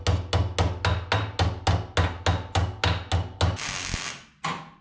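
Hammer beating a piece of sheet steel to bend it, in rapid, even blows of about three a second. The blows stop about four seconds in, followed by a brief scraping hiss and one last knock.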